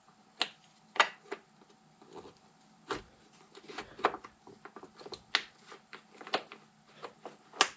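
Small steel parts of a homemade bench-grinder tool rest clicking and knocking together as a bracket and pin are worked onto their mount by hand. The knocks are short and irregular, about a dozen of them.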